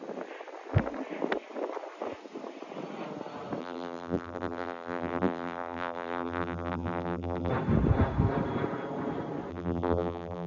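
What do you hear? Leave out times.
An airplane passes overhead.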